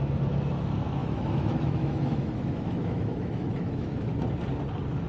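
An engine running steadily: a constant low hum under a wash of noise.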